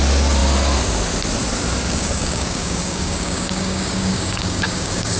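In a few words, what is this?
cicada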